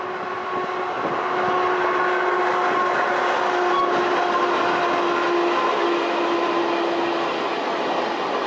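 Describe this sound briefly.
E300-class electric locomotive and its freight train passing.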